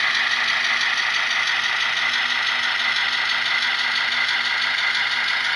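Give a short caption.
N scale model diesel locomotives, an Atlas GP39-2 and GP38-2 running as a pair, rolling along the track with a steady whir of their motors and gears and a fine rattle of wheels on rail. The sound eases a little as they move away.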